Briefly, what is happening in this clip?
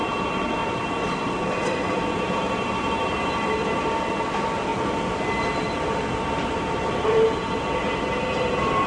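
DE10 diesel-hydraulic locomotive's V12 engine running as it slowly hauls a train of rail cars.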